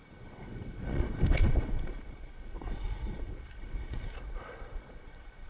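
Golf iron swung into a ball off fairway turf: a brief rising swish, then a single sharp click of clubface on ball about one and a half seconds in.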